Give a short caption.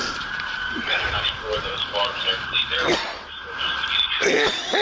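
Indistinct voices of people talking and calling out.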